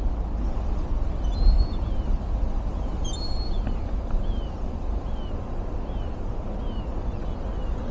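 A low, uneven outdoor rumble, with a small bird calling over it: a couple of short high chirps early on, then a run of short falling calls repeated evenly, a little more than once a second, through the second half.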